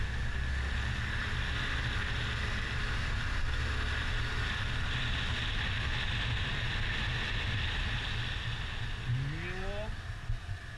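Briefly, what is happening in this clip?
Wind buffeting the microphone over a motorbike engine while riding: a steady low rumble.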